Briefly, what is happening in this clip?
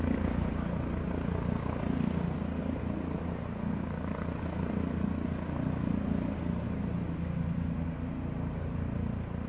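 Leonardo AW169 helicopter with twin Pratt & Whitney Canada PW210A turboshafts hovering low.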